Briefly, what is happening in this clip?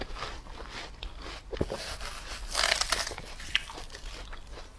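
Biting and chewing of crisp, juicy watermelon flesh.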